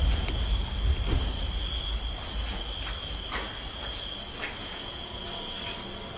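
Crickets trilling steadily in the night air, a continuous high tone, with a low rumble and a few faint clicks beneath.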